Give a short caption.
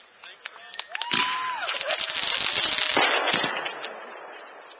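Aerial fireworks bursting.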